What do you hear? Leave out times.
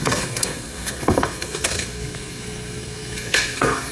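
Clear plastic spinach container crinkling and clicking as fresh baby spinach is tipped from it into a frying pan, with scattered sharp crackles over a faint steady sizzle from the hot pan.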